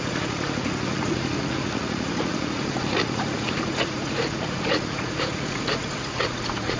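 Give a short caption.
Close-up eating sounds: wet mouth clicks and chewing.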